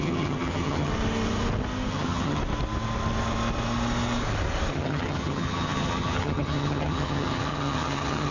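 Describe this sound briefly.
Motorcycle engine running at road speed under heavy wind rush on a helmet-mounted camera's microphone.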